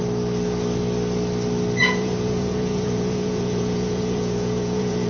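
Steady hum and hiss of a hot air rework station blowing heat onto a phone's back cover, with one short beep about one and a half seconds in.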